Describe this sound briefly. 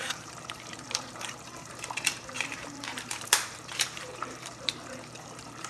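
Kitchen handling sounds.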